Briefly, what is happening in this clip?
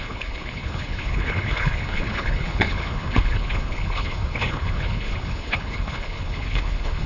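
Water washing and lapping along the hull of a small El Toro sailing dinghy under sail, a steady hiss with faint splashes, over a low rumble of wind on the microphone.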